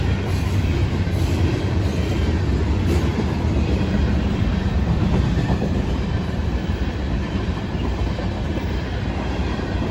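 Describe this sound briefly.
Freight cars of a long mixed freight train rolling past close by: a steady rumble and rattle of steel wheels and trucks on the rails.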